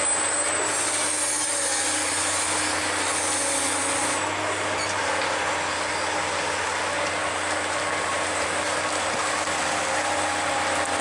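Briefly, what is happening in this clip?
Caterpillar 365C L hydraulic excavator working under load: its C18 diesel runs steadily, with whining tones from the machine that waver in pitch as it digs and swings.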